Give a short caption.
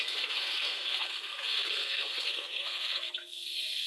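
A stream of water pouring from above into a glass aquarium, splashing as the tank fills. It is heard in three stretches with short breaks between them, and the last stretch sounds fuller and lower.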